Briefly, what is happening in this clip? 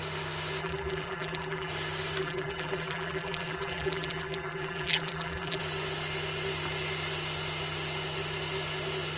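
Blower fan of a cheap hot air rework station running steadily: a constant electric hum with an even airy hiss.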